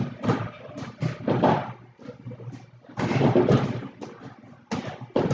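Busy gym: irregular thuds of punches landing on heavy punching bags, mixed with general gym clatter.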